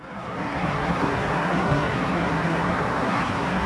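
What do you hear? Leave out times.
Steady outdoor harbour ambience fading in after a moment of silence: an even wash of noise with a faint steady low hum underneath.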